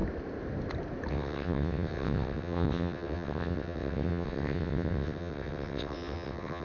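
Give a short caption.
Wind buffeting the microphone: a steady low rumble that rises and falls.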